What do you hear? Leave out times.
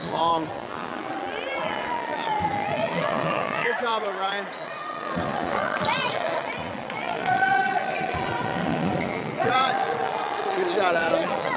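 A basketball bouncing on a hardwood gym floor, with many short knocks, among the steady talk and calls of players and spectators, echoing in the hall.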